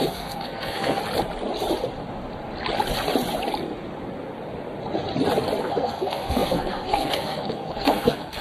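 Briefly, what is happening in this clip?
River water splashing and sloshing, with many uneven splashes over a steady rush of water.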